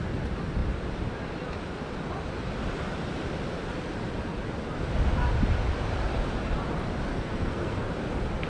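Sea surf washing on the shore mixed with wind blowing on the microphone, a steady rushing that swells louder a little past halfway.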